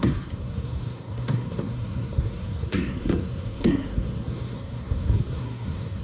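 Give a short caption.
Steady electrical mains hum.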